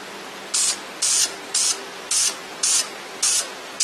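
Krylon camouflage aerosol spray paint can hissing in seven short, evenly spaced bursts, about two a second, starting just under a second in: quick dabs of brown laid down to add small camo details.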